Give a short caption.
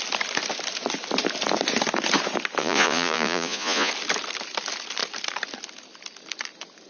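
Amla tree branches being shaken.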